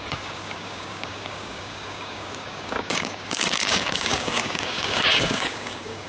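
Thin clear plastic bag crinkling as a plastic capsule-toy figure is handled in it and worked out, a dense run of sharp crackles lasting about two and a half seconds from about three seconds in. A single sharp click comes shortly before.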